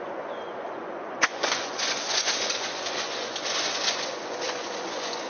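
A bow shot: one sharp crack about one and a half seconds in, then a few seconds of crackling and rustling as the shot whitetail doe runs off through dry grass and leaves.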